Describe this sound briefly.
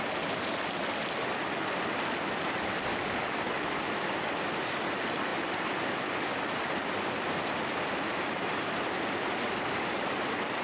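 Steady rushing of flowing water, an even hiss without pauses or strokes.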